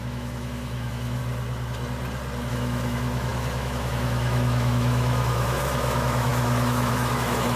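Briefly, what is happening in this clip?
Kubota L2501 tractor's three-cylinder diesel engine running steadily under load while driving a rear finishing mower.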